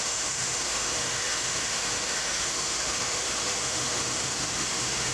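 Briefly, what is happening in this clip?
Gas-fired cotton candy machine running empty: the motor spins the heating head with a steady whirr and low hum while the gas burner hisses, under test for spin and flame setting.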